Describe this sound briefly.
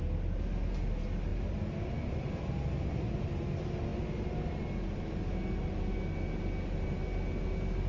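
Scania Citywide CNG city bus heard from inside the passenger cabin while under way. Its 9.3-litre five-cylinder Scania OC09 gas engine and ZF automatic gearbox run under a heavy low rumble. The drivetrain whine rises and falls in pitch several times as the bus drives.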